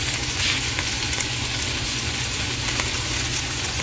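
Seasoned chicken breast fillets frying in a nonstick skillet, a steady sizzle with faint crackles. Spaghetti is stirred in a pot of boiling water alongside.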